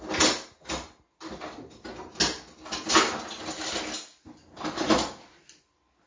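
Handling of a foil-lined baking tray of roast chicken: a run of short scrapes and foil rustles, stopping about five and a half seconds in.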